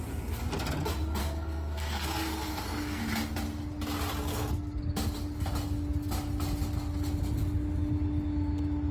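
Rear-loader garbage truck's engine running, with knocks and clatter of trash and a metal wire bin being dumped into the hopper. About two seconds in, a steady whine joins as the hydraulic packer runs.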